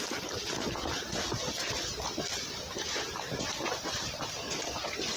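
Footsteps of a person walking on a dry, leaf-strewn dirt trail, faint and even at about two steps a second.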